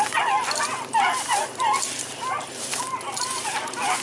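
Beagles baying on a rabbit's track, a quick, uneven string of short high calls, two or three a second: the hounds are on the scent and running the trail.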